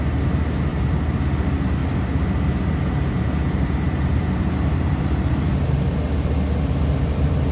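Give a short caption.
Steady low engine drone of a RoGator self-propelled sprayer, heard inside its cab.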